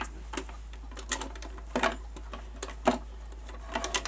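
Irregular light clicks and knocks, a few a second, from a plastic mains plug and its flex being handled.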